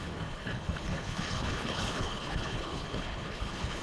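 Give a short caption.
Wind buffeting the microphone over choppy sea, with small waves washing and breaking close by; a steady rushing noise with gusty rumble and no single standout event.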